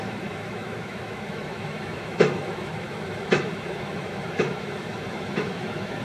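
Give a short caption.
Tipper dump truck's diesel engine running steadily.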